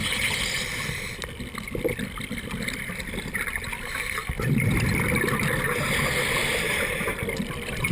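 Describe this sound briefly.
Scuba regulator breathing heard underwater.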